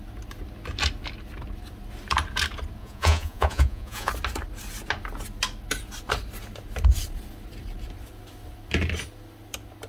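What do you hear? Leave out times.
Plastic housing halves of a Milwaukee M18 crown stapler being handled and pressed together: a run of scattered clicks and knocks.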